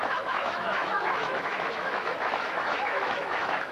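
Theatre audience laughing and applauding together in response to a joke.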